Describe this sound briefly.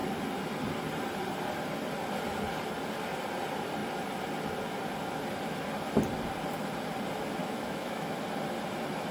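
Gas torch flames hissing steadily while heating an O1 tool-steel plane blade for hardening.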